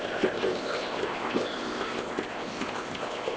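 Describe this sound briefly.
Shallow creek water running steadily over rocks and around the feet of someone standing in it.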